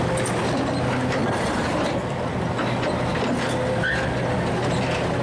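Excavator's diesel engine running steadily while it powers a hydraulic crusher attachment, with scattered sharp cracks and crunches as the crusher's steel jaws break reinforced concrete.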